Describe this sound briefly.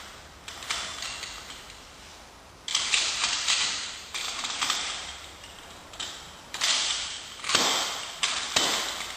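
Steel engine and gearbox support bar being handled and adjusted: irregular metallic clicks, knocks and short sliding rattles as its telescopic arm and fittings are moved.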